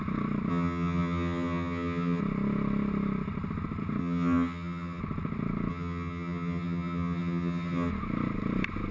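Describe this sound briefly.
2006 Honda CRF250R dirt bike's single-cylinder four-stroke engine running under changing throttle, rising and falling as it is ridden.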